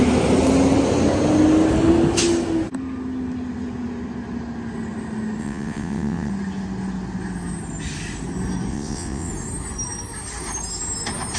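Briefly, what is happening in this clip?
Amrep Octo automated side-loader garbage truck.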